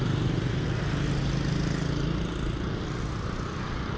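Road traffic noise: a motor vehicle's engine hums close by, strongest in the first half and fading out a little past halfway, over steady traffic noise.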